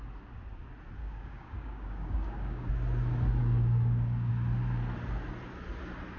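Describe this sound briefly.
City street traffic: cars passing one after another, their tyre and engine noise swelling and fading.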